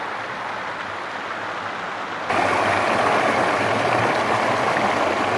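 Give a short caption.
Water rushing over rock cascades in a stream, a steady rushing noise.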